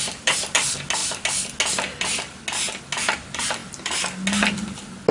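Hand-pumped fine-mist water spray bottle, sprayed in a quick run of short hissing puffs, about three a second, for some four and a half seconds. The puffs mist the watercolour paper to dampen it for wet-into-wet painting.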